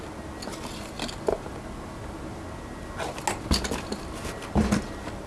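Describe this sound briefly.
A Maine Coon cat playing with a plush toy on a cardboard box in a wire pet cage.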